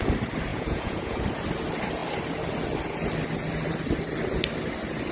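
Wind buffeting a handheld phone's microphone: a low, uneven noise with a faint steady hum beneath it, and a single short tick late on.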